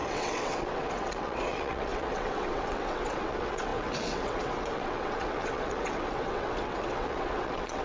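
Someone eating instant cup noodles with a plastic fork: short slurping and mouth noises and the fork scraping in the paper cup, with two sharper knocks about four seconds in and near the end, over a steady background noise.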